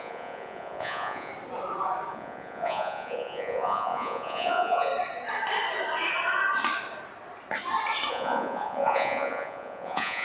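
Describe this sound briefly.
Doubles badminton rally.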